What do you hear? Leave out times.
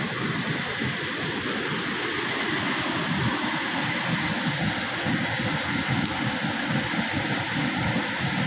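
Fast-flowing river rushing over rocks and rapids: a steady, loud noise of churning water that does not let up.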